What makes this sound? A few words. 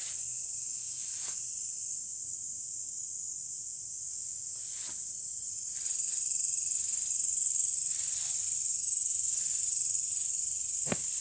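insects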